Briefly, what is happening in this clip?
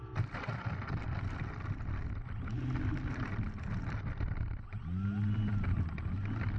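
An RC model plane's electric motor whines, dropping in pitch while the plane spins down.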